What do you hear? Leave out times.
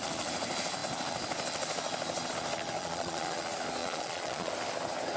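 Bell 206 JetRanger helicopter lifting off into a hover and climbing away: the rapid chop of its two-bladed main rotor over a steady turbine whine.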